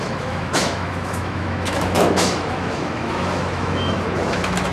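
Road traffic running steadily as a low hum, with louder passing rushes just under a second in and about two seconds in.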